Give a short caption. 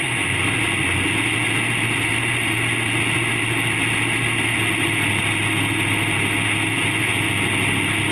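Modified race car's engine idling loudly, heard from inside the cockpit.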